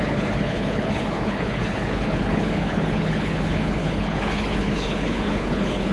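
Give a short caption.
Steady cabin noise inside a moving Scania articulated bus: the engine's low drone with rolling road noise underneath.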